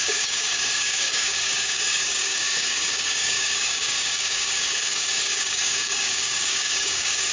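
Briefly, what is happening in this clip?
A faucet runs steadily into a sink while hands are washed under the stream.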